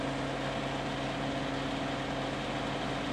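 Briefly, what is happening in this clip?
Antique circular sawmill running steadily with its 42-inch blade spinning free and no cut under way: an even engine-and-machinery hum with a slight regular throb.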